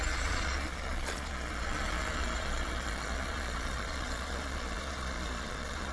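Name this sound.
rumble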